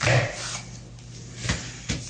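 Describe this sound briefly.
Trading cards being handled and laid down on a tabletop.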